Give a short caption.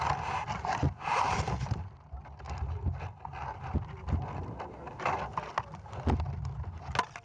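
Irregular knocks and rubbing on a camera payload hanging under a tethered balloon as it is lifted and rises, over a steady haze of wind on its microphone.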